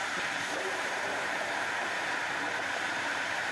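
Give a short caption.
Vegetables sizzling in hot oil in a large metal cooking pot: a steady loud hiss with fine crackles.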